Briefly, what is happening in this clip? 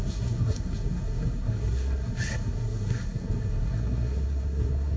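Steady low rumble of a car driving, heard from inside the cabin.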